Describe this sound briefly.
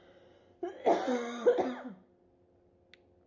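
A woman gagging and coughing after swallowing straight lemon juice.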